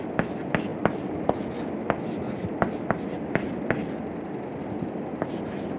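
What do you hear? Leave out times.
Chalk writing on a blackboard.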